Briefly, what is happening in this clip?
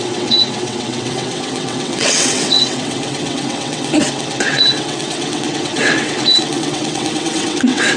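A treadmill running, its motor humming steadily.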